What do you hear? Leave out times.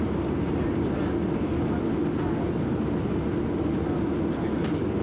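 Steady roar of engine and airflow heard inside the passenger cabin of a Boeing 737-800 during the climb after takeoff, its CFM56 turbofans at climb power; a deep, even rumble with no change in level.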